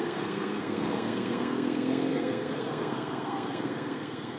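Steady low drone of a distant engine, with a faint humming tone that fades a little toward the end.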